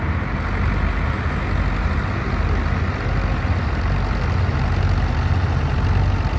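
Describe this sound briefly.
Engine of a Matbro Mastiff four-wheel-drive Fordson Major conversion running steadily with a low pulsing throb while it pulls a disc harrow.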